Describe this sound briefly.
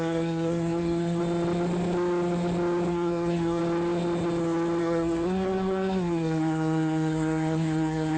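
Radio-controlled model plane's motor and propeller heard from on board in flight: a loud, steady buzzing hum under wind rush.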